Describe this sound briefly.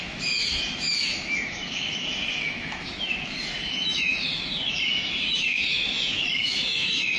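Birds chirping.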